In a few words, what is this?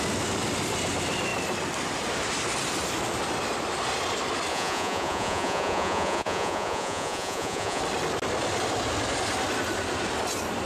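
freight train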